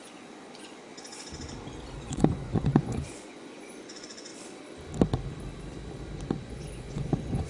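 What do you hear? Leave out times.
Woodland ambience: faint high bird chirps repeating throughout, with two stretches of low rumble and several sharp knocks or scuffs.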